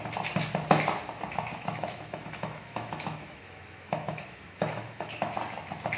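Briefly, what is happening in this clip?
Fingers patting a ball of ragi (finger millet) dough flat on a plastic sheet over a rolling board, making a quick, uneven series of soft slaps and taps.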